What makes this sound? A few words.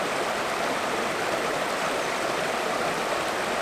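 stream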